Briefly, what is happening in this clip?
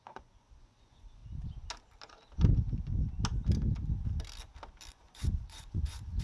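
Ratchet wrench clicking as it turns a 10 mm bolt.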